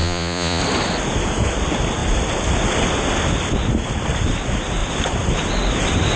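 High-water whitewater rapids rushing and splashing against the tubes of an inflatable catamaran raft, close to the microphone, as a steady loud roar of water.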